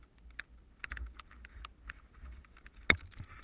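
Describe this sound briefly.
Skis hissing and scraping through deep powder snow, with wind rumbling on the camera microphone and frequent sharp knocks throughout.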